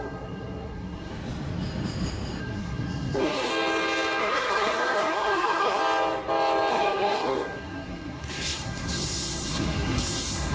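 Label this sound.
train horn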